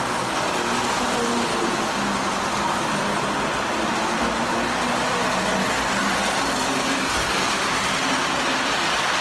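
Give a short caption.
Lionel #2055 O-gauge toy steam locomotive and its train running on three-rail tubular track.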